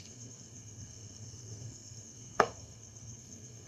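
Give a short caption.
Compressed air blasting from an air compressor's blow nozzle onto the refrigerator's wet wiring.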